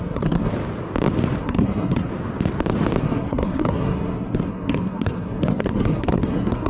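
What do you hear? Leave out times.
Pyroworx Ku De Gras 262-shot, 25 mm compound firework cake firing: shots launching and bursting in rapid succession, with many sharp bangs.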